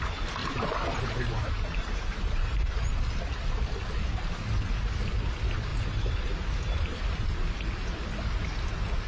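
Steady rush of running water, trickling like a small stream, with a low rumble underneath.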